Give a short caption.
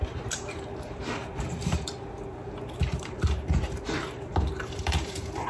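Close-up eating sounds: the crisp coating of KFC fried chicken crackling as it is torn apart by hand, with crunching and chewing.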